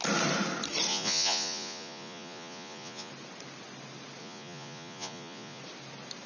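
Spring-loaded desoldering pump (solder sucker) fired at a molten solder joint: a sharp snap with a short hiss of air as the plunger shoots back, then three more clicks over the next second as it is handled, after which only a few faint ticks remain.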